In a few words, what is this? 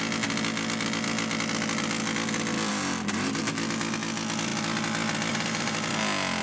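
motorcycle engine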